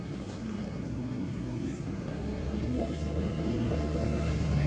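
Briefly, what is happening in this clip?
A motor vehicle engine hums low and steady, growing louder as if coming closer.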